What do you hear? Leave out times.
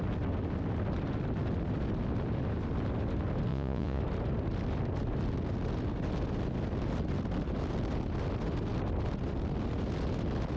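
Kawasaki VN1600 Mean Streak V-twin motorcycle running steadily at cruising speed, mixed with heavy wind noise on the handlebar camera's microphone.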